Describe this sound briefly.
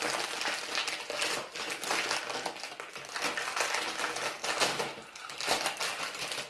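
Clear plastic bag crinkling and rustling as hands pull and tear it open around a plastic toy mask.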